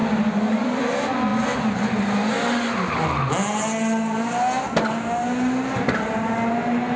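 Škoda Fabia S2000 rally car's four-cylinder engine revving hard, its pitch climbing and dropping again and again as it works through the gears, with a deep drop about two and a half seconds in. Tyres squeal briefly just after, and a sharp crack sounds about four and a half seconds in.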